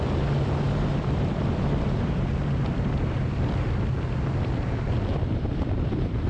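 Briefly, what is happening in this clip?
Wind rushing over the microphone of a moving vehicle.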